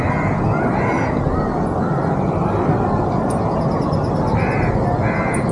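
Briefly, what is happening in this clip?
Crow cawing.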